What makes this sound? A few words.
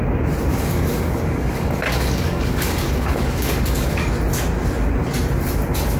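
potter's wheel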